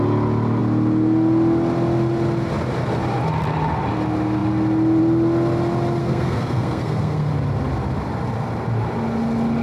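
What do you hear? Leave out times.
Chevrolet Corvette V8 engine running hard in third gear at about 3,000–4,000 rpm on a race track, its pitch rising several times under acceleration and dropping back as the throttle comes off for corners, heard from inside the cabin.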